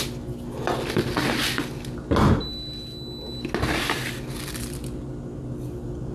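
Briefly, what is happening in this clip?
Loose granular black tea being spooned into a stainless steel espresso portafilter basket.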